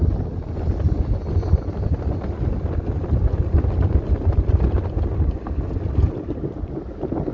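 A car driving, heard from inside the cabin: a steady low rumble of road and engine, with wind buffeting the microphone.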